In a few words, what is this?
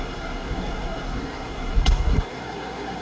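laughter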